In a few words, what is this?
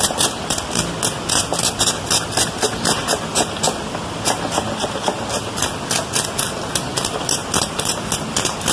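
clicks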